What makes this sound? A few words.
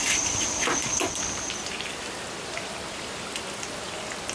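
insects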